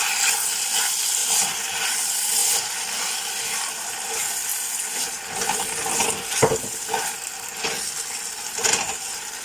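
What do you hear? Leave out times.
Beef strips and sliced vegetables sizzling steadily in a Kobach fry pan while a spatula stirs and tosses them, with now and then a scrape or knock of the spatula against the pan.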